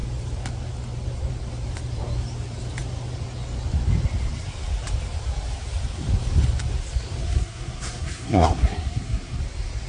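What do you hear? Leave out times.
Leafy herb sprigs being picked off by hand: small irregular snaps and leaf rustles over a steady low hum.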